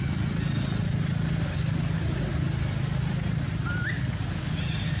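Steady low outdoor rumble, with one short rising chirp-like call about three and a half seconds in.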